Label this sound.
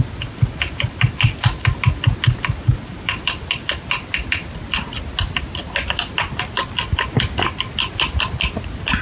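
water bottle nozzle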